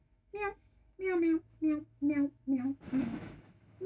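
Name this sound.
singing voice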